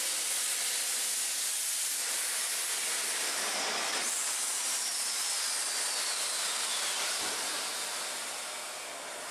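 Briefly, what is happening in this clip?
East Broad Top narrow-gauge steam locomotive venting steam with a loud, steady hiss.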